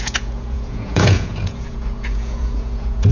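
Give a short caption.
Clicks and light knocks from a laptop's fan and heat-pipe cooling assembly being turned over in the hands, its plastic fan housings and metal parts tapping and rubbing.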